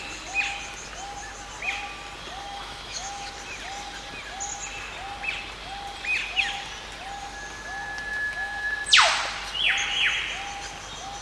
Jerusalem National Park, Northern Rivers, Australia, Dawn Chorus: whip birds
A recording of whip birds as the sun rises through the dense foliage of Jerusalem National Park